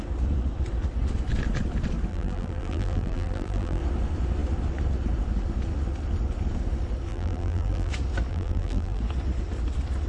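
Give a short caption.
Steady wind noise on the microphone and tyre noise from a mountain bike rolling along a paved path, with a few light clicks.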